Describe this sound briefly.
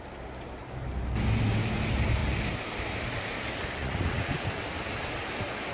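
Outdoor ambience: a low hiss with faint scattered ticks.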